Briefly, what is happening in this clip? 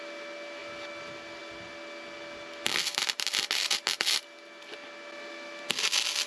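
Electric arc welding on a steel bracket.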